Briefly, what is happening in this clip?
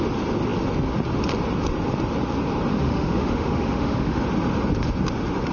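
Steady, loud roar of hurricane-force wind and driving rain buffeting the microphone, with a few sharp ticks.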